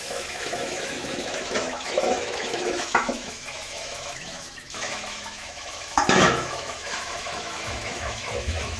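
Water splashing and pouring as sardines are rinsed by hand in steel pots, during the final wash of the cleaned fish. Two sharp knocks stand out, about three and six seconds in.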